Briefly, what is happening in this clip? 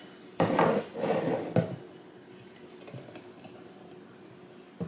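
Kitchen handling clatter of a glass mason jar and a plastic blender cup knocking against a countertop: a few scattered knocks and clinks.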